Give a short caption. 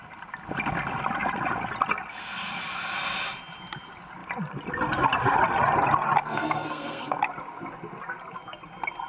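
Scuba diver breathing through a regulator underwater.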